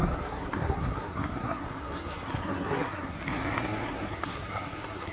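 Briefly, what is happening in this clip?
Wind buffeting the microphone on a moving motorcycle, over the low running of its engine, easing off gradually as the bike slows.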